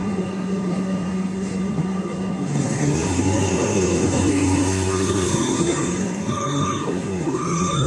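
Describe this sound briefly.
Hyster reach stacker's diesel engine running steadily with a constant low hum.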